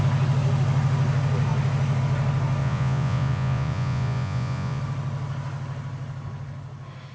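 Tugboat's diesel engine idling with a steady, rapid low throb, fading away over the last few seconds.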